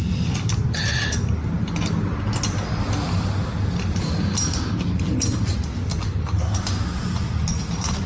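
Small metal clicks and taps as rocker parts are worked loose by hand inside a Yamaha TT-R125 cylinder head, over a steady low hum.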